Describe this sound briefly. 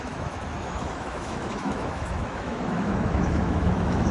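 City street traffic.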